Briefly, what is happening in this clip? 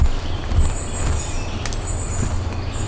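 Footsteps on a muddy dirt trail with a steady low rumble of wind and handling on the microphone, a few soft thumps among them. A thin, high-pitched call repeats faintly in the background.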